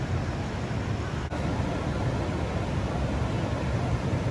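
Steady rushing of the Kabul River in flood, its fast, high water carrying debris, with a brief break about a second in.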